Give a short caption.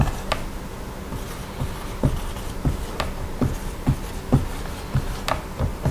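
Marker writing quickly on a whiteboard: a steady run of short, irregular taps and scratches as one short word is written over and over.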